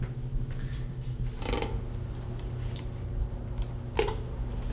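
A sip from a paper coffee cup, a short soft noise about two seconds in, over a steady low room hum. A second brief soft noise comes about four seconds in.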